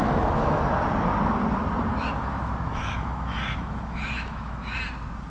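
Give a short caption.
A car driving past on the road.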